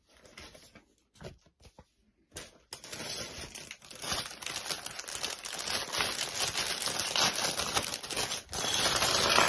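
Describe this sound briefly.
Clear plastic LEGO parts bag crinkling as it is handled and opened, with plastic bricks clicking and rattling onto a tabletop.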